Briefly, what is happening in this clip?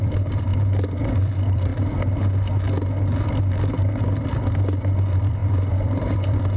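Steady, loud low rumble of wind and road vibration picked up by a seat-post-mounted GoPro Hero 2 while the bicycle is ridden.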